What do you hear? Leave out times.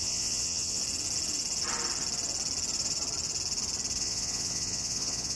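A chorus of summer cicadas buzzing in a steady, high-pitched drone.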